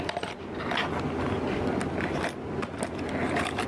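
A taped-up paper-and-cardboard package being handled and unwrapped: tape and paper rustling and crinkling, with many short sharp clicks and scrapes.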